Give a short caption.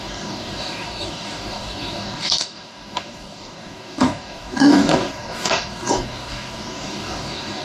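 Hot-air rework gun being put down and tools handled on the workbench: a few knocks and clatters.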